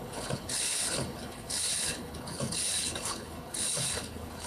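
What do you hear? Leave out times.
Manual chain hoist being worked to lift a wooden fishing boat.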